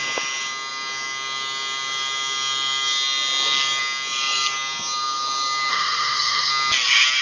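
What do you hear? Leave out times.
Dremel rotary tool running with a steady high whine while grinding a dog's toenails.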